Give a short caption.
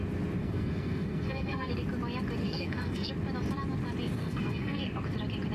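Airbus A350-900 cabin at the gate: a steady rush of ventilation air with a constant hum, under faint overlapping chatter of passengers talking.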